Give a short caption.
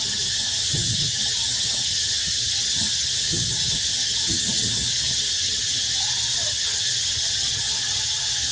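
Steady, unbroken insect chorus, high-pitched and even, with faint voices now and then underneath.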